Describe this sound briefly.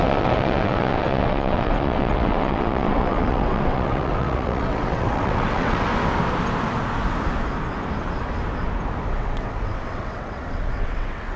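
Boeing 767 tanker's twin turbofans at approach power passing low overhead.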